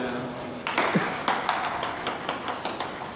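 Table tennis ball clicking off the table and paddles in a series of sharp, irregularly spaced hits. The ball is slightly cracked, so it bounces badly.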